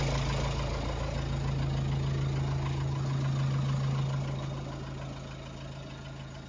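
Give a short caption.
2.8-litre CRD four-cylinder common-rail turbodiesel idling steadily at about 1,000 rpm, still warming up after a cold start.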